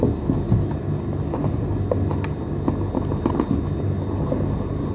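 Hands working at the lid of a cardboard box to open it: scattered small taps, clicks and scrapes of fingers on the card, over a steady low hum.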